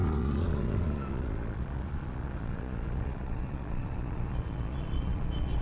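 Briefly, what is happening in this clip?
Road traffic passing close by.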